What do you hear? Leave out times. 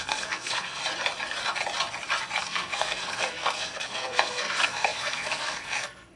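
Metal spoon stirring a thick cream-and-cheese Alfredo sauce in a stainless steel skillet: a steady run of quick scraping strokes against the pan.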